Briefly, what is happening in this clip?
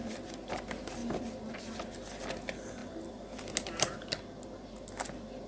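Close handling noise: rustling with scattered soft knocks and taps.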